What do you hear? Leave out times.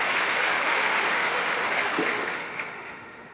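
Audience applauding.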